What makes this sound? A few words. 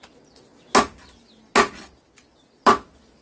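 chopping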